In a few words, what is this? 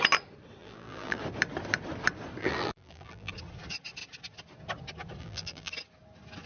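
ratchet wrench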